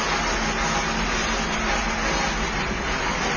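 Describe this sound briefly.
Steady motor vehicle engine and road noise, a continuous low rumble, while driving in traffic among trucks.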